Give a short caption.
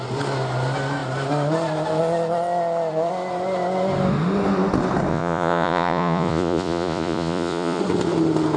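Rally cars driven hard on a stage, engines revving high and falling back over and over with gear changes and lifts.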